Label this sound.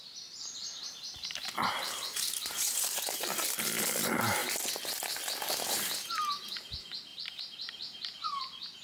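lemur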